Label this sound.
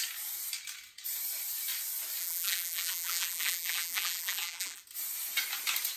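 spray can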